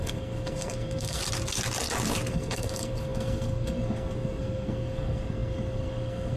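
Trading cards being handled: a burst of crinkly rustling about one to two seconds in, then a few light clicks, over a faint steady hum.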